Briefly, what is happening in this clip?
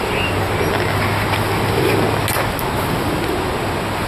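Handling noise: a few sharp clicks and light rustling as a wet fabric weigh sling is wrapped around a large catfish lying on an unhooking mat.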